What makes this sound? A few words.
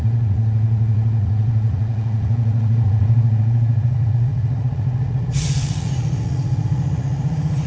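diesel locomotive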